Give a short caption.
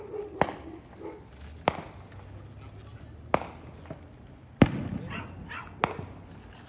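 Fireworks set off by people around the neighbourhood.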